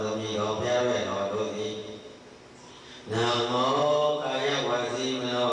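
Buddhist monk chanting a recitation in a low, steady male voice into a microphone, with a pause of about a second midway before the chant resumes.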